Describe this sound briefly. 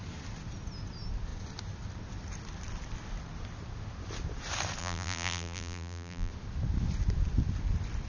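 Rustling and crackling of dry grass and nest material as a hand parts the cover of a rabbit nest, with a steady low rumble underneath.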